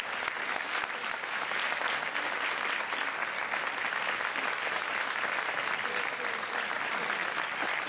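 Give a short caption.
Audience applauding.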